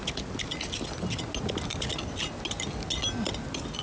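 Irregular small clinks and scrapes of metal hand tools working loose, gravelly soil during hand excavation of bone.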